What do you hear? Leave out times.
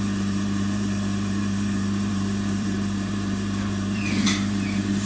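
Electric motor of a hand-guided embroidery machine humming steadily.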